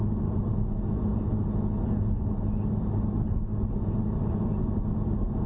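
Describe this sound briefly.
Car cruising at a steady highway speed of about 90 km/h: a steady engine drone with two constant low hum tones, under a continuous wash of tyre and road noise.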